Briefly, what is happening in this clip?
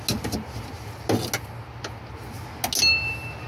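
Hands and a flathead screwdriver working the plastic connector clips and hoses on top of a car's fuel pump, making about half a dozen sharp clicks and taps.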